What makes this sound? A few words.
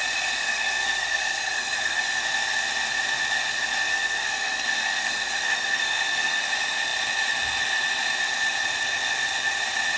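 electric motor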